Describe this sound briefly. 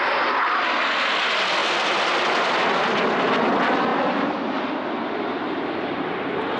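Formation of BAE Hawk T1 jets flying past with their Rolls-Royce Adour turbofans.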